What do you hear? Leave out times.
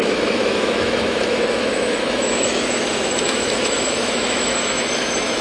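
Radio-controlled scale model trucks and an excavator working on a dirt course, with a steady truck-engine drone from their onboard sound units.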